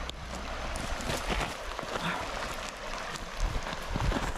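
Footsteps scuffing and crunching on loose gravel and dirt on a steep slope, with scattered clicks of stones and a few low thumps near the end.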